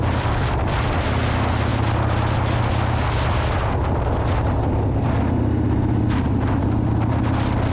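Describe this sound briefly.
Harley-Davidson 1997 Dyna Low Rider's Evolution V-twin running steadily at cruising speed, with heavy wind rushing over the microphone.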